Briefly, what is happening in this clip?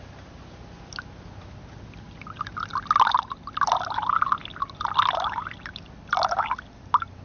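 A stream of liquid splashing into a glass mug as it fills.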